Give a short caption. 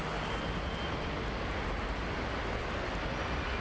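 Steady street traffic noise with a heavy low rumble.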